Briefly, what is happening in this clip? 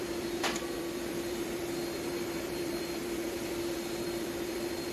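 Heavy-duty Hankook CNC lathe running steadily.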